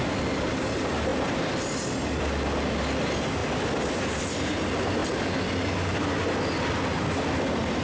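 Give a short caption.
CN double-stack intermodal freight train rolling past: a steady, loud rumble and rattle of steel wheels and container well cars on the rails.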